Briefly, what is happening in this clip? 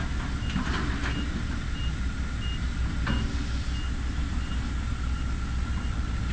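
Excavator engine running with a steady low rumble while a warning beeper sounds a regular run of short high beeps.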